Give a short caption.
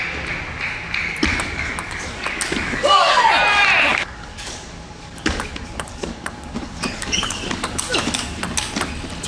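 Table tennis ball clicking in a doubles rally: quick sharp taps of bat strikes and table bounces.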